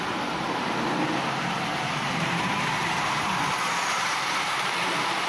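Marx tinplate toy train, powered by a small 12-volt DC supply, running around three-rail track with a steady rolling rattle of wheels and motor that grows louder about two and a half to three and a half seconds in as it passes close, then eases off.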